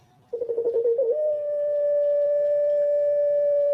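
Puter pelung, a long-calling breed of ring-necked dove, giving its long call. About half a second in comes a short rolling, trilled note (the 'geruk'), then one long steady note (the drawn-out 'kwok') held for the rest.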